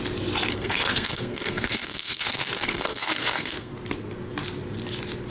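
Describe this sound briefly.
Foil trading-card pack wrapper being torn open and crinkled by hand, in three spells of crackling with quieter pauses between them.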